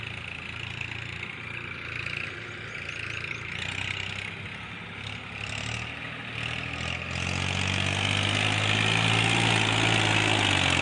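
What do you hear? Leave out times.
Tractor diesel engine running while it tows a trolley loaded with sand.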